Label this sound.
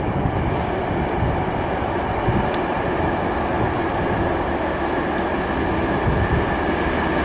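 freight train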